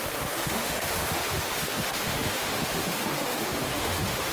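Steady wind buffeting the microphone over sea waves washing on the shore, a fluttering rumble under an even hiss.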